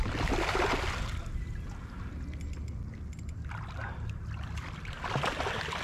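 A hooked redfish thrashing and splashing at the water's surface beside a kayak, in three bursts: near the start, about four seconds in, and near the end. A steady low rumble runs underneath.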